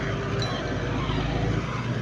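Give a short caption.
Diesel engine of heavy construction machinery running and working, its pitch rising and falling with the load.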